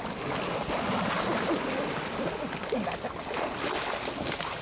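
Muddy floodwater sloshing and splashing around a person's legs as he wades quickly through thigh-deep water, a steady churning with no break.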